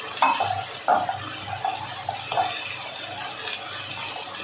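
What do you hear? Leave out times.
A wooden spatula stirring and scraping potatoes and peas that are sizzling in a nonstick pan.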